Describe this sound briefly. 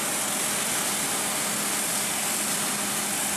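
Claas Lexion 7500 Terra Trac combine harvester running under load while threshing soybeans: a steady engine and machinery drone with a constant hum.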